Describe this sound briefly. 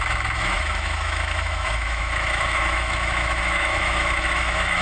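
31 hp Mud Buddy Hyperdrive surface-drive mud motor running steadily, pushing a jon boat along at cruising speed with water rushing past the hull.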